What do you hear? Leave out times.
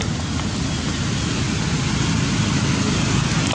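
Steady low rumble of outdoor background noise.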